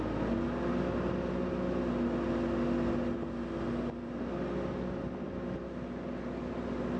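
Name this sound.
mini excavator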